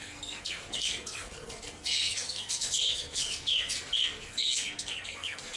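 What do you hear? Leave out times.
A flock of budgerigars chattering, a constant stream of short, high chirps overlapping from many birds.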